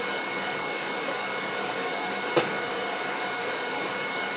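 Steady whirring hiss of a running machine fan, with one sharp click about two and a half seconds in.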